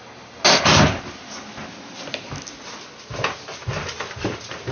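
Two sharp knocks in quick succession about a second in, then a run of lighter thuds and taps.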